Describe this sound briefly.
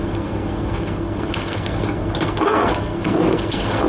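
Paper template and masking tape rustling and crinkling as they are handled and pressed onto a vehicle's front guard: a few short bursts.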